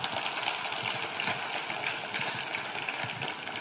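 Audience applauding: a steady wash of clapping that eases slightly toward the end.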